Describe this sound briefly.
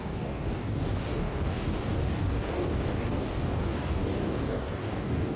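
Sea surf washing onto a pebble beach, with wind buffeting the microphone.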